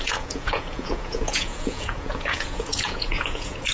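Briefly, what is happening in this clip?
A person chewing and biting braised pork knuckle close to the microphone: rapid wet clicks and smacks, with a few louder stretches of biting.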